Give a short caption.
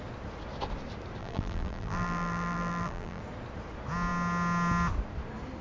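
Mobile phone vibrating on a wooden table.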